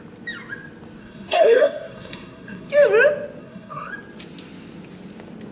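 A dog whimpering: four short, high whines that bend up and down in pitch, the loudest two about one and a half and two and a half seconds in.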